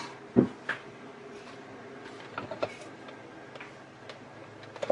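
A few scattered light knocks and clicks, the strongest about half a second in: an electric hand mixer and kitchen utensils being handled against a stainless steel mixing bowl, with the mixer not running.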